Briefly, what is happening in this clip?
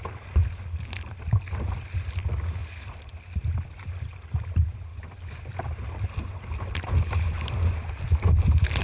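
Choppy seawater slapping and splashing against a sea kayak's bow, with frequent sudden slaps over a steady low rumble.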